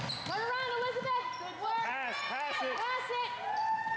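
Sneakers squeaking again and again on a hardwood gym floor as players cut and stop, some squeals short and arching, one held longer near the end, with a basketball being dribbled.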